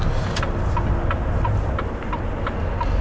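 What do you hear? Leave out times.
Volvo FH460 truck's diesel engine heard from inside the cab, a steady low rumble as the truck pulls away and gathers speed.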